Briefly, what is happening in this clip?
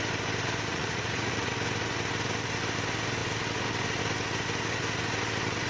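Honda CBR250R's single-cylinder engine idling steadily in gear, driving the rear wheel and chain round on the stand.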